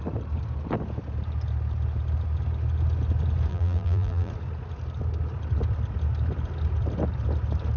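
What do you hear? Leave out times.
Classic Land Rover's engine running with a steady low drone, heard from inside the cab while driving over a desert dirt track, with a few brief knocks as the vehicle jolts.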